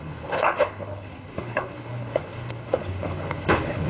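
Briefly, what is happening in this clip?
Kitchen knife cutting peeled raw potatoes into chunks on a wooden cutting board.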